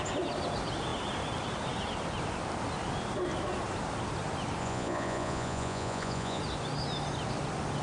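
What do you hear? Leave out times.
Small songbirds twittering and chirping in short bursts over a steady outdoor hiss, with a few sharp clicks.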